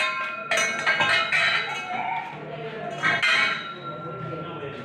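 Stainless steel tubing clinking as it is handled: a few light metallic knocks in the first few seconds, each leaving a clear ring that lingers and fades.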